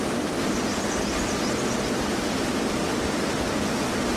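Steady rush of water from a mountain stream and waterfall in a rocky gorge, with a few faint high chirps about a second in.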